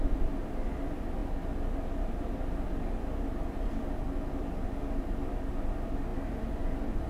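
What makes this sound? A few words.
background noise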